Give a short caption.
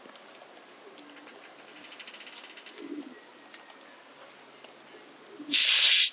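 A bird's low cooing calls, repeated several times with pauses between, over faint crackling of the wood fire burning in a tin-can rocket stove.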